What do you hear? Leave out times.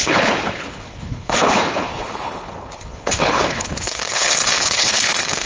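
Bright Star selection-box fireworks: two sharp bangs.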